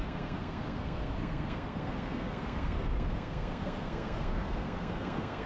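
Wind buffeting the microphone in gusts, strongest at the start and about halfway through, over a steady rush of wind and sea surf.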